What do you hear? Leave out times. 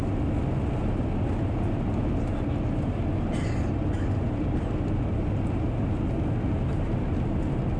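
Airbus A350-900 decelerating on the runway right after landing, heard from inside the cabin: a loud, steady, deep rumble of engines and wheels on the runway.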